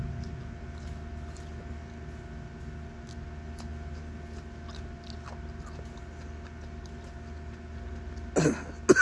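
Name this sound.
cough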